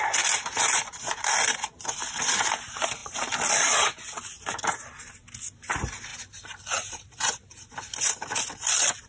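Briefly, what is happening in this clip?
An old book page torn by hand.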